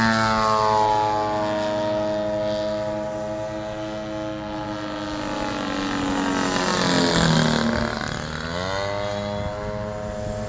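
Radio-controlled model airplane's engine and propeller running in flight, its pitch sliding steadily lower as it flies off. About three-quarters of the way through it grows loudest, dips in pitch and then climbs again as the plane passes close. The sound cuts off suddenly near the end.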